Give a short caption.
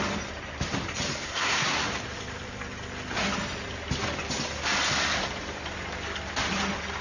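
KL-620 automatic vertical packing machine running through its bagging cycles.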